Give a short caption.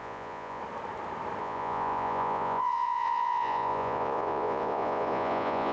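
Container freight train running through a station.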